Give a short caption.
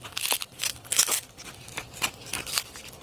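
A corgi crunching and chewing hard, brittle food, in irregular clusters of sharp crunches with short pauses between.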